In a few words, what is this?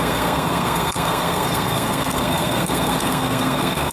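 background noise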